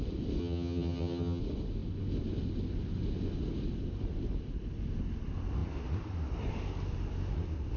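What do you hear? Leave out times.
Honda Hornet CB600F inline-four motorcycle engine heard from a helmet-mounted camera, with wind and road noise while riding.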